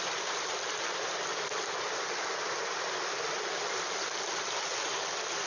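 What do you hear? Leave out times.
Shallow, rocky river running fast over stones in small rapids: a steady rushing of water, with a few brief clicks late on.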